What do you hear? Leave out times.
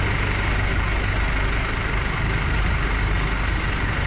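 Motorcycle and car engines idling and running in a queue for fuel, a steady mixed traffic noise. It is broken by three brief silent gaps.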